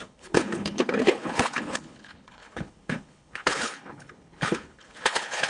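Loose metal sockets and hex keys clinking and clattering against each other in a tool-chest drawer as they are shifted about by hand, in several short bursts of knocks with quieter gaps between.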